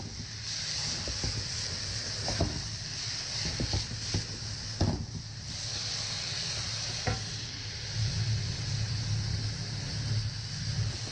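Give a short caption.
Bean sprouts and julienned carrot stir-frying in a wok: a steady sizzle over a low hum, with a steel wok ladle scraping and clinking against the wok many times as the vegetables are tossed.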